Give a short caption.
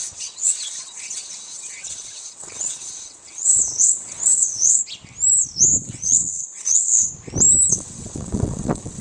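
A flock of European goldfinches twittering: a continuous stream of quick, high chirps and short trills.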